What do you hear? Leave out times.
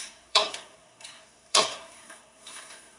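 Irregular metallic clicks and clinks of a wrench working a brass oil drain fitting tight in a generator engine's drain port. The clicks come singly or in short quick runs.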